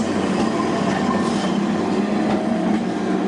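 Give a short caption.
Hankai Tramway trams crossing a level crossing: the wheels squeal and clatter over the rails, with a low rumble as a tram goes by. Behind them the level crossing's warning bell rings steadily.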